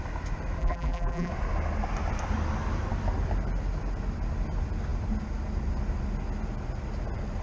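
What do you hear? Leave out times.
Flatbed tow truck's engine running and pulling away.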